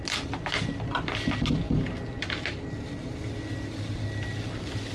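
Food packet crinkling and crackling as it is pulled open by hand: a run of sharp crackles over the first few seconds, with two dull knocks a little under two seconds in. A steady low hum runs underneath.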